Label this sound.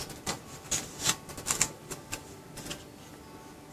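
paper handling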